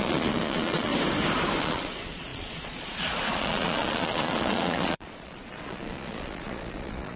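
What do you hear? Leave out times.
Small sea waves washing up a sand beach and drawing back, close to the microphone.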